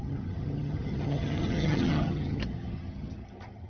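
A motor vehicle passing close by: engine and tyre noise swell to a peak about halfway through, then fade, over a steady low engine rumble.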